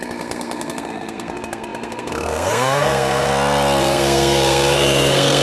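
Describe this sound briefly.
Gas chainsaw running at full throttle, cutting through a large oak log.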